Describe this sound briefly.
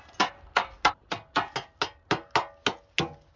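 Charred wood logs in a steel mangal being struck and broken up into coals.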